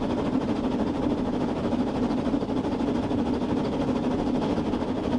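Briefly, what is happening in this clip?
Narrow-gauge steam train hauled by locomotive 99 4011-5, heard from aboard while running: a steady, unbroken noise of wheels clattering on the rails and the engine working.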